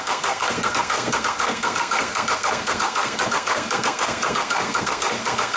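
Mercedes OM651 four-cylinder CDI diesel being cranked by its starter with two injectors unplugged: it turns over with even rhythmic pulses but does not fire, then the cranking stops at the end. Its failure to start with cylinder 3's injector disconnected is taken as the sign that cylinder 3 is working.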